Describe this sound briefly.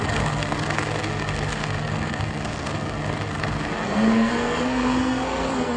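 Loud truck engines running.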